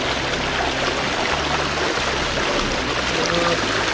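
Rain-swollen floodwater rushing steadily: a pond overflowing after days of heavy rain.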